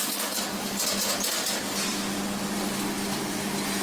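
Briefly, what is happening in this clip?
Small belt-driven peanut roasting machine running: a steady whirring noise with a low hum, broken by a few sharp knocks and a short stretch of rattling clatter.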